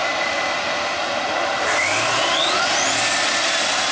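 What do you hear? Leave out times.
8x8 Tatra 813 truck's engine running hard under load as it crawls through mud, a loud steady noise.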